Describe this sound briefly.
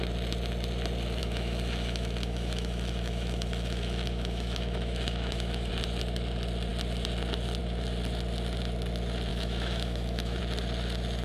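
Stick welding with a 3/32-inch 7018 rod.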